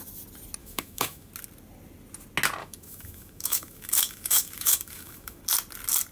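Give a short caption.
A handheld spice jar of red flakes worked over a tub.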